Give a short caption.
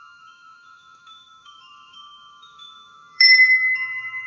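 Chimes ringing: many overlapping, lingering tones.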